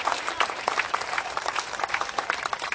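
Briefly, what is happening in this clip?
Large crowd applauding, a dense patter of many hands clapping.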